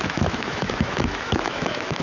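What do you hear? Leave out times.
Heavy rain pattering on a makeshift plastic rain cover wrapped around the camera: a dense, irregular run of close, sharp drop taps over a steady hiss of rainfall.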